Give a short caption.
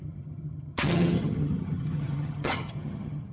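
LG-440 revolving 40mm grenade launcher firing two rounds.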